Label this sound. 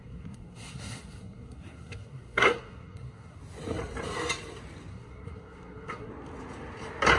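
motor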